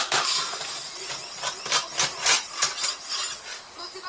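Small metal hand tools clicking and tapping on the plastic bottom case of a Lenovo G570 laptop as screws are undone and lifted out: two loud sharp clicks right at the start, then scattered lighter ticks.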